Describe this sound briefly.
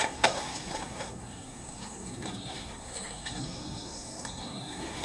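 Drain survey camera's push rod being hauled back through a storm drain: scattered clicks and knocks in small clusters over a steady hiss, with a faint steady high tone throughout.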